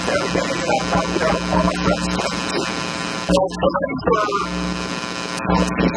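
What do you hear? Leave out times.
Steady electrical mains hum with a buzzy stack of overtones, with a muffled voice coming through faintly underneath.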